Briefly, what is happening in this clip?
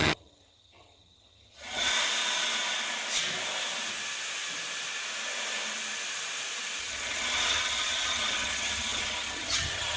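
A turbocharged inline diesel runs briefly and cuts off.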